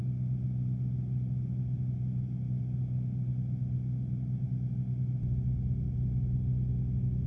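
Light aircraft's piston engine and propeller droning steadily, heard inside the cabin. The low rumble gets heavier about five and a half seconds in.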